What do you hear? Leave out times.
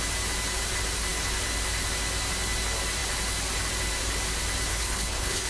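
Steady hiss with a low hum and a few thin, steady high tones, with no other events: electrical noise picked up by the screen recording's microphone input.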